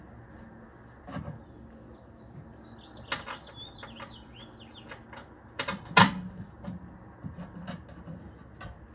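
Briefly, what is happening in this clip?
Scattered metallic clinks and knocks of hand tools and 1/4-inch bolts against a steel battery box as it is bolted down.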